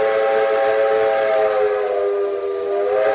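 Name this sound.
steam whistle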